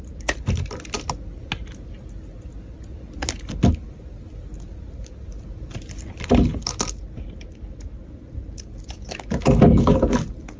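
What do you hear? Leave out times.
Snap-off utility knife blade cutting into a bar of soap: a series of short, crisp crunching scrapes, about six cuts with pauses between them.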